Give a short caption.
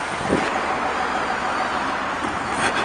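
Street traffic on a wet, slushy road, with tyres hissing past and a low steady hum from the stopped fire truck's idling diesel. A few sharp clicks.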